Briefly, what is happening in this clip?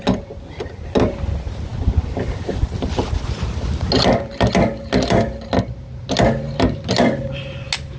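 Electric stud-welder dent puller's pulling tool being hooked onto welded studs and worked against a thick steel panel. Irregular metal clicks and clanks, with dense runs of quick clicks, some ringing briefly.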